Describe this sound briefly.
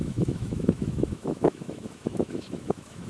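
Wind buffeting the microphone in uneven gusts, a low rumble that rises and falls throughout.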